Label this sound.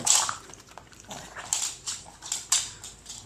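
dog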